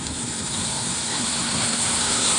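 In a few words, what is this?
griddle sizzle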